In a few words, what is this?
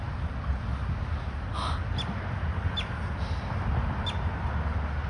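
animal calls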